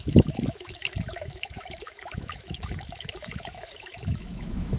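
Small, shallow moorland stream trickling over a rock lip, a steady patter of many tiny splashes.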